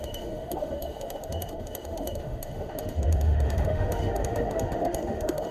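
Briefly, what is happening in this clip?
Underwater ambience.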